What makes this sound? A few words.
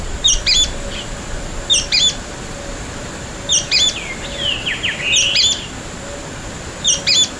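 spinetail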